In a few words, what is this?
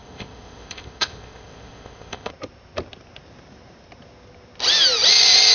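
cordless drill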